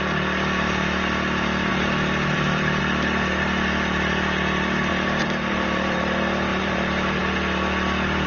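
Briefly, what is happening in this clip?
Small gas engine of a Portable Winch capstan winch running steadily while it hauls a log up onto a trailer by rope.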